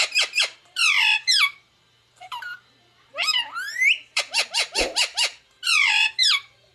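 Indian ringneck parakeet chattering in a string of high squeaky calls and upward-sweeping whistles, with a quick run of sharp clicks a little past halfway.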